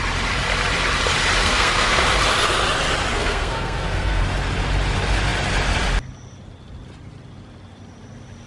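Car driving through a flooded street, heard from inside the cabin: a low engine and road rumble under a rushing hiss of water. It cuts off abruptly about five and a half seconds in, leaving a quieter hiss with faint steady high tones.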